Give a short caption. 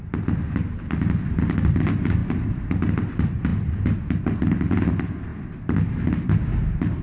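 Aerial fireworks display.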